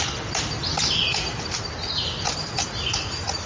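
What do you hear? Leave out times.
Pileated woodpecker hammering and chiselling into a tree trunk at the edge of a large excavated hole: single hard knocks at an uneven pace, sometimes in quick clusters, not a steady drumming roll.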